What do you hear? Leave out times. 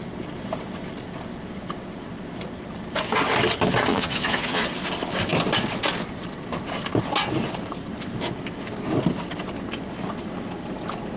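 Cardboard pizza box being handled and lifted.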